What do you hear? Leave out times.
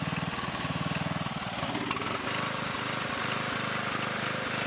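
The 12-horsepower Briggs & Stratton I/C single-cylinder engine of a 1987 Simplicity SunRunner lawn tractor runs steadily while the tractor is driven.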